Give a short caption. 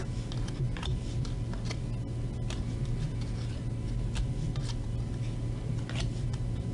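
A stack of baseball cards being handled and flipped through, card by card: faint, scattered clicks and snaps of card edges.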